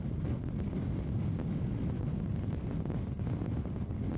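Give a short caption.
Strong wind buffeting the microphone in a snowstorm: a loud, steady low rumble.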